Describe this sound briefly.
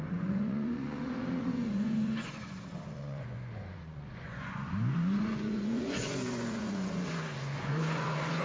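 Engine-swapped Nissan Silvia S14 drifting: its engine revs climb and fall again and again, often held at one high pitch for a while.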